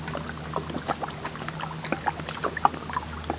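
A boat motor on the lake drones as a steady low hum, with many small scattered clicks and splashes of water over it.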